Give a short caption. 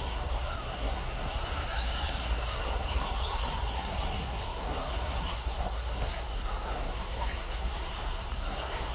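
Outdoor ambience.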